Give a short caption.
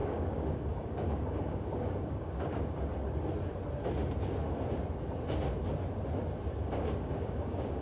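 Hankyu 7300-series electric train with a Toyo IGBT inverter, heard running from inside: a continuous rumble with wheels clicking irregularly over rail joints.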